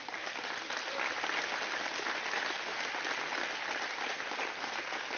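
A large crowd applauding. The clapping swells over the first second, holds steady, then tapers off near the end.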